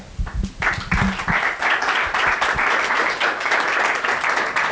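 Audience applauding: dense clapping from a room full of people starts about a second in and thins out near the end. A few low thumps come just before it.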